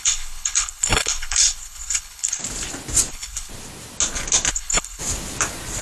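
Irregular sharp clicks and light scrapes as the end of a flux brush picks and flicks small solder globs off a stained glass panel. The loudest click comes about one and a half seconds in.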